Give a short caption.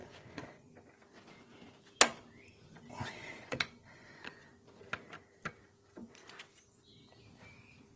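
A socket wrench works on the alternator mounting bolts during torquing. There are scattered light metallic clicks and knocks, and two sharper clicks.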